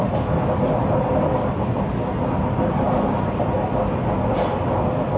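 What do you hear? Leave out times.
Carriage of an ER2K electric multiple unit running along the track, heard from inside: a loud, steady rumble with an even hum and a few sharp knocks.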